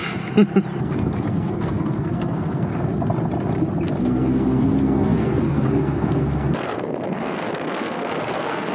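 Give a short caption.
A car's engine and road noise heard from inside the cabin.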